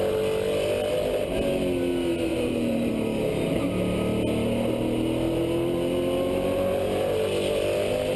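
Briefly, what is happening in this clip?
Southeast Super Truck race truck's engine at racing speed, heard from inside the cab: the revs rise down the straights and drop off into the turns, several times over.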